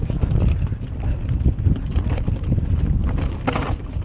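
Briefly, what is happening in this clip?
Mountain bike ridden over a rough, stony trail: wind buffets the microphone and the bike rattles steadily.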